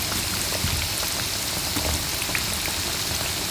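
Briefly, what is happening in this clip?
Breaded mozzarella corn dogs deep-frying in hot oil.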